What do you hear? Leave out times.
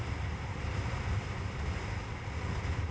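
Wind rushing and buffeting over the camera microphone on a motorcycle cruising at highway speed, with the bike's engine and tyre noise running steadily underneath.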